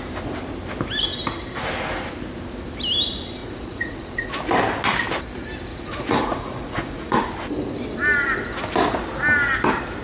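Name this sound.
tennis ball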